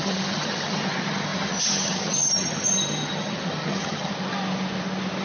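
Street traffic with a heavy vehicle running with a steady low engine hum. About one and a half seconds in, a sharp high hiss and a couple of seconds of loud hissing bursts, typical of a bus or truck air brake.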